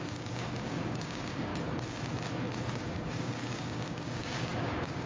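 Arc welding crackling and sizzling from a multi-torch automated welding head running a seam on a steel cylinder, a dense irregular crackle over a steady low hum.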